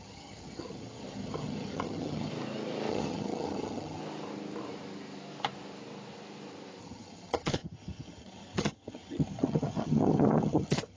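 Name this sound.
nail gun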